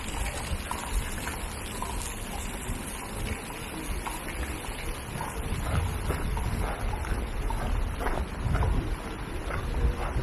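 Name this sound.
footsteps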